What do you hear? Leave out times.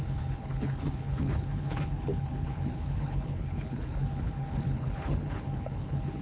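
Powerboat's sterndrive engine running steadily at a slow cruise, a deep even rumble under way on calm water.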